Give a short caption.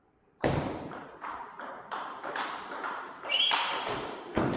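Table tennis rally.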